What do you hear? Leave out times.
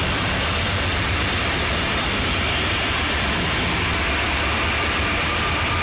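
Raw black metal recording: distorted guitars smeared into a dense, blown-out wall of hissing buzz, heavily compressed so the beat is buried. It holds a steady loudness.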